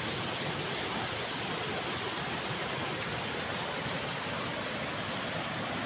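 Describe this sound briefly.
Loud, steady rush of river water tumbling over rocks in small rapids and cascades.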